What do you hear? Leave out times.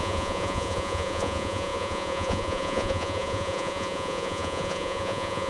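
Avid kit-built light aircraft's engine idling while taxiing, a steady drone with a constant whine above it.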